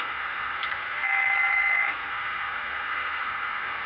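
Boeing 777 flight-deck fire warning bell ringing rapidly for about a second as the fire detection test runs, over a steady hiss of cockpit air. A faint click comes just before the bell.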